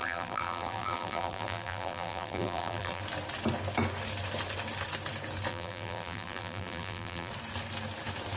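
Beaten egg frying in hot oil in a black pan, sizzling and crackling steadily. A few sharper clicks stand out around two and a half and three and a half seconds in.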